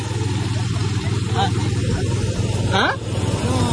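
Motorcycle engine running at a steady cruising speed, heard from the rider's seat with a constant rush of wind.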